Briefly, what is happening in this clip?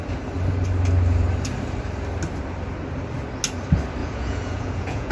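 Scattered light clicks and taps of a glass slide and the metal stage clips being handled on a student microscope's stage, over a low steady hum.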